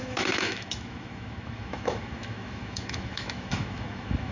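Hard plastic clicks and clacks from a Hitachi 12V cordless drill being handled: a quick run of sharp clicks about half a second in, then scattered lighter clicks, with the motor not yet running.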